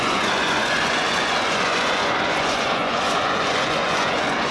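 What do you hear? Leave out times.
Oxy-fuel torch flame hissing steadily while brazing a cast iron part with a flux-coated rod.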